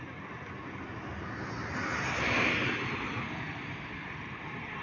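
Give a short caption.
Road traffic passing close by.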